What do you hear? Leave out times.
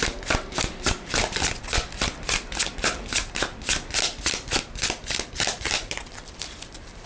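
A deck of tarot cards being shuffled by hand.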